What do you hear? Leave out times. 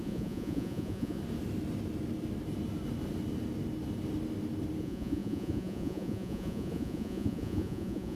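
Boeing 737-500's CFM56-3 turbofan engines at takeoff thrust in the initial climb, heard from inside the passenger cabin.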